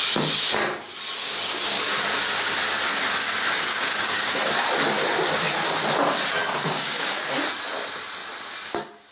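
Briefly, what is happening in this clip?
A few light clicks and knocks of plastic and metal parts being handled.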